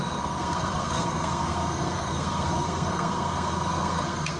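Bridgeport milling machine running with its spline-cutting (slotting) attachment, the cutter stroking in a small hole to cut a spline in a stainless steel part: a steady mechanical whine over a low hum. A click comes near the end, and then the machine begins to wind down.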